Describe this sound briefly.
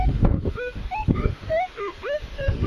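Minelab Explorer SE metal detector giving a run of short beeps that jump up and down in pitch as its large coil is passed over a freshly dug hole, still picking up the target. Low knocks and rustles of the coil and soil run underneath.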